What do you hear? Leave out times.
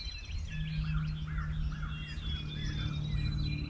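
Songbirds chirping and singing in a continuous chorus over a low steady rumble.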